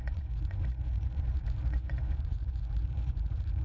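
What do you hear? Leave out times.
Wind rush and road rumble from a cyclocross bike being ridden, picked up by a GoPro on a handlebar mount: a loud, steady low rumble.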